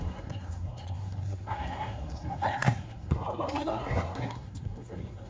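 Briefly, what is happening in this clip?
A basketball bouncing on an outdoor hard court during play, with sharp knocks scattered through, among players' and onlookers' voices calling out.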